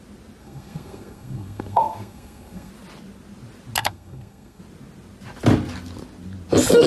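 Low steady room hum broken by three short sharp clicks about two seconds apart, then a person bursting into laughter near the end.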